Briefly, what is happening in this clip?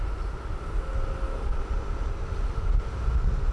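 Loaded diesel dump trucks driving on a dirt haul road, the engine running steadily.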